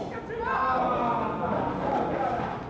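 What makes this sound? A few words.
cricket bat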